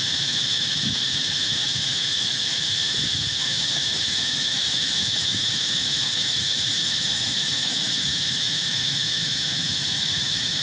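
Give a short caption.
Steady, high-pitched insect chorus, crickets or cicadas, droning without a break.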